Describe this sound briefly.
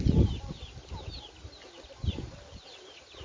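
Birds chirping in a rapid run of short, high, falling notes.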